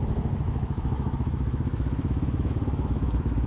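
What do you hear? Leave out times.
Hawk 250 dual-sport motorcycle's single-cylinder four-stroke engine running at low speed through town.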